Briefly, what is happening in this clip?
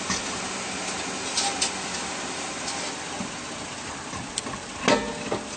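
Scattered metallic clinks and knocks of a car wheel being slid onto the hub studs and wheel nuts being handled.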